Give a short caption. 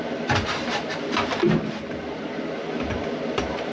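Scattered sharp clicks and knocks at irregular intervals as a fuel tank and its fittings are handled and fitted to a car's underside, over a steady low hum.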